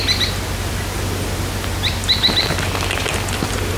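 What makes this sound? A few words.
bird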